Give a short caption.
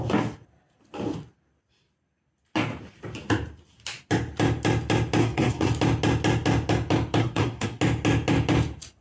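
Cauliflower being sliced against a boti, the upright curved floor blade.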